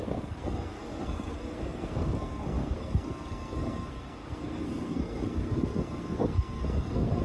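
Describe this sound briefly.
Wind buffeting the microphone in irregular gusts, a low rumbling noise that surges and dies away several times.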